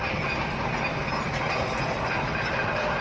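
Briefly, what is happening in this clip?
Steady rumble and hiss of outdoor background noise, with faint scattered clicks.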